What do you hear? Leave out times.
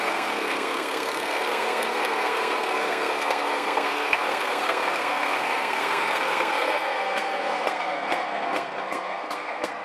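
Motorobot PF 62 walking tractor's engine running steadily under load, driving its wide rear rotavator through the soil.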